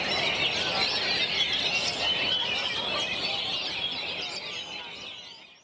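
Dense chorus of many caged oriental magpie-robins (kacer) singing and chattering at once, fading out near the end.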